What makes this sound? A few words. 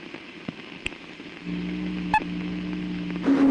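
car engine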